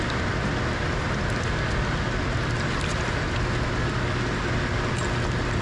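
A boat motor running steadily with a low hum, with a few faint ticks over it.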